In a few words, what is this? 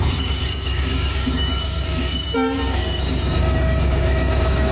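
diesel locomotive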